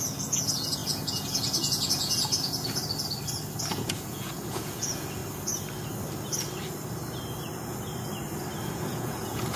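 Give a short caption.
Small birds chirping and twittering.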